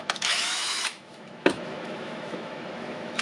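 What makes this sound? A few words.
cordless drill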